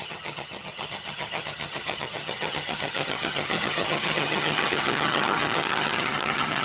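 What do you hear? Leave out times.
LSWR T9 class 4-4-0 steam locomotive 30120 passing under steam with a train.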